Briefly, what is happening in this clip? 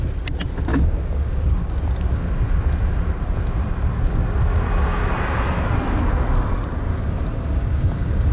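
Steady low wind rumble on the microphone while moving along a road.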